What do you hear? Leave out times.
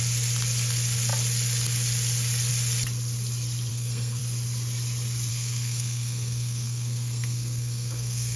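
Octopus sizzling as it fries in butter in a pan, with a few sharp clicks of metal tongs against the pan.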